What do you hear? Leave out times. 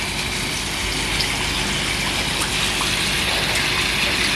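Water pouring steadily from a koi pond's sheet waterfall into the pond.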